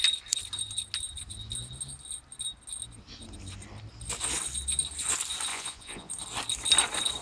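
A spinning reel being worked against a hooked catfish, giving short metallic clicks and rattles that grow busier about four seconds in, over a steady high chirring of insects.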